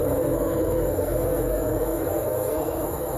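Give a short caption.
Emergency-vehicle siren. It wails slowly up and down.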